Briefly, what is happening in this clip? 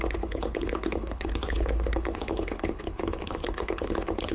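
Continuous typing on a Heavy-9 Topre-style keyboard with Deskey sliders, BKE-style rubber domes, a stainless steel plate and GMK keycaps: a rapid, even stream of keystrokes.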